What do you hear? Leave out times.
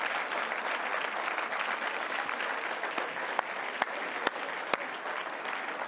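Large sale-room audience applauding after the hammer falls, a dense steady patter with a few sharper claps standing out.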